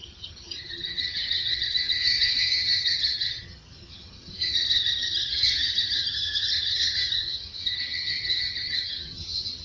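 Roosting edible-nest swiftlets giving a steady, buzzing twitter in two long stretches of about three and five seconds, with a brief pause between.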